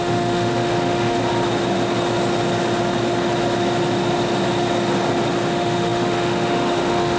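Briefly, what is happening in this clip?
Shop dust collector switched on.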